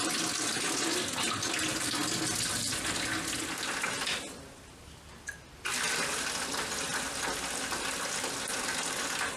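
Mains water flowing out of a pressure washer gun into a plastic bucket with the motor off, bleeding the air out of the Kärcher K1700 Cube's pump and hose. The flow stops for about a second roughly four and a half seconds in, then runs again and stops near the end.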